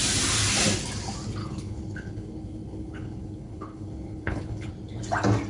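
Kitchen tap running into the sink while fish is washed, shut off abruptly about half a second in; then a few faint drips and light knocks in the sink, with a louder knock near the end.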